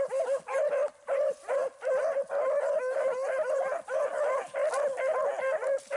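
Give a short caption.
A pack of beagles baying without a break while running a rabbit's track, several voices overlapping: the hounds are on the scent and the chase is coming on.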